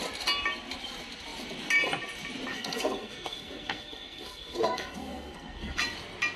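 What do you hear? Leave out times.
Dogs eating from stainless steel food bowls: irregular clinks and clanks of the metal bowls being nudged and knocked as they feed.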